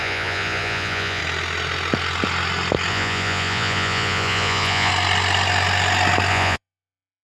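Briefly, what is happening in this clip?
Swaraj 855 tractor's 3478 cc diesel engine running steadily under load while pulling a disc harrow, slowly growing louder.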